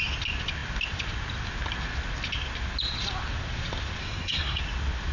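Doubles tennis rally on a hard court: racket strikes on the ball and bounces as sharp clicks about a second or more apart, along with brief squeaks from sneakers on the court surface, over a low steady rumble.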